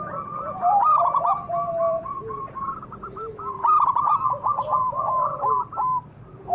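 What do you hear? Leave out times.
Local zebra dove (perkutut) cooing.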